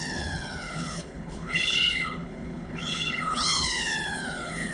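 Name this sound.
cat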